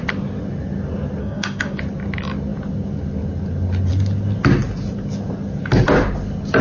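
Light clicks and handling taps from a hot glue gun being worked at a screw hole, then a few sharper knocks in the last few seconds as the gun is put down and the jaw is handled on a plastic-covered table.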